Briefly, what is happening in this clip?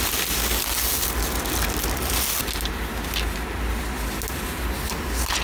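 Clear plastic shrink-wrap being torn and peeled off an iPad Air box, crinkling and rustling in bursts.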